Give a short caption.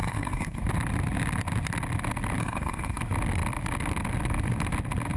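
Loud, steady rumble of a Power Wheels Mustang toy car being towed fast over asphalt: its plastic wheels rolling on the road and wind buffeting the hood-mounted camera.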